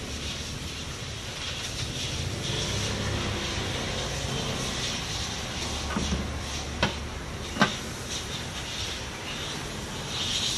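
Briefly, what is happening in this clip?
Steady street traffic noise with rubbing and scraping as a knife works along a pineapple peeled by hand.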